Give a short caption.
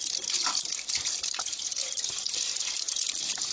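Stainless-steel plates, bowls and cups clinking and scraping against each other and the concrete as they are washed by hand, with water splashing and dripping.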